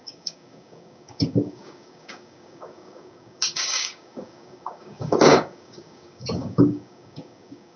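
Scattered clicks and light knocks of a hand tool and small nuts and bolts being worked loose from a 3D printer's drag chain, with one louder knock a little past halfway and a short scrape just before it.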